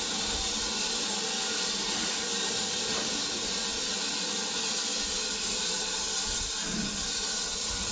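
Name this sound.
steam locomotive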